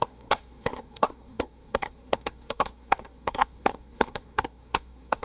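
Wooden sticks used as swords clacking against each other in a staged duel: a run of sharp knocks, about three a second and unevenly spaced.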